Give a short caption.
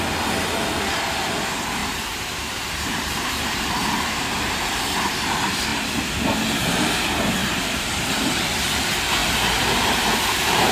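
Pressure-washer jet hissing steadily as high-pressure water sprays onto a car's bodywork.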